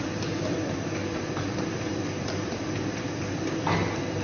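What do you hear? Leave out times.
Steady mechanical hum and rumble of bakery equipment, with scattered light clicks and taps.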